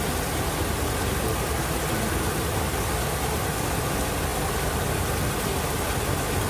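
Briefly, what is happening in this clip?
Small forest creek cascade, water rushing over rocks in a steady, unbroken rush.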